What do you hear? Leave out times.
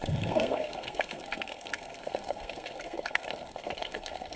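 Water heard underwater through a submerged action camera.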